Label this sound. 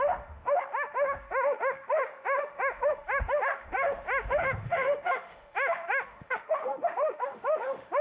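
dog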